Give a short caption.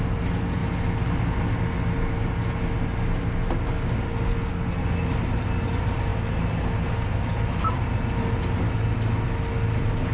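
Tractor engine running steadily under load, heard from inside the cab, as it pulls a PTO-driven stalk shredder through stubble: a constant low drone with a steady tone over it and a few faint ticks.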